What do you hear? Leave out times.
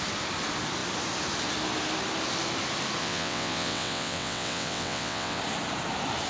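Steady hiss of traffic on a rain-soaked street.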